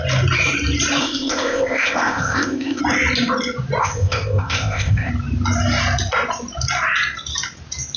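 Close-up eating by hand: fingers pressing and gathering rice against a glass plate, with small irregular clicks, wet mouth sounds and chewing.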